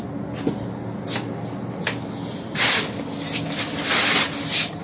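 Brief rustling and brushing noises, the two loudest about three and four seconds in, with a few faint clicks, over a steady low hum.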